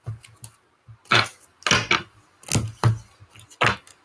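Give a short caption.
Tarot card decks and their cardboard boxes handled on a hard desktop: a run of irregular clicks and taps.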